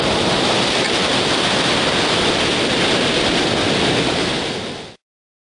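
Sea surf washing onto a beach, a steady rush of waves that fades out about four and a half seconds in and then stops.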